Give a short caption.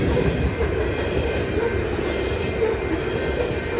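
Loaded coal cars of a freight train rolling past at about 45 mph: a steady rumble of steel wheels on the rails with repeated clicking.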